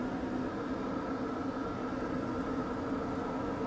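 A steady engine-like drone: a motor running evenly with a constant low hum, no changes or sudden sounds.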